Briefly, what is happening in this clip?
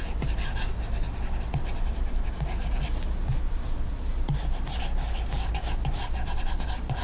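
Apple Pencil tip scratching across an iPad Pro screen covered with a paper-texture film, in short brush strokes with two longer stretches of scratching after the midpoint, broken by light taps of the nib on the glass.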